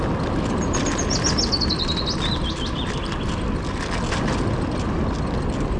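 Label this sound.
wind noise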